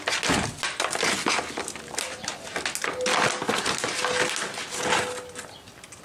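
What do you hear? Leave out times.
Plastic treat pouch being opened and handled.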